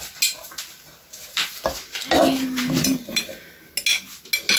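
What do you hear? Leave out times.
A wooden spoon and a metal spoon stirring fusilli pasta, ham and mushrooms into thick white sauce in a metal pot. They give irregular knocks, clicks and scrapes against the pan.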